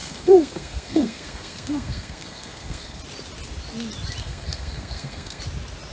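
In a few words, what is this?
rustling brush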